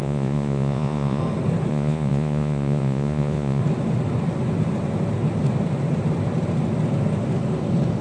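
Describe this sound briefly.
Jet airliner cabin noise at cruise: a steady low rumble of engines and airflow, heard from inside the cabin.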